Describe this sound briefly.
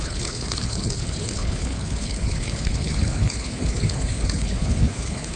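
Small outdoor fountain's water jets splashing steadily into a shallow basin.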